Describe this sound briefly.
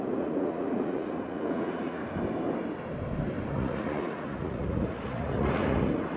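Jet airliner engines running: a steady rushing noise.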